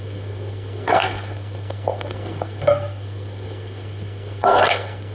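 A metal spoon knocking and clinking against a plate while salad is heaped and shaped on it: two sharp knocks with a short ring, about half a second in and near the end, with lighter clinks between.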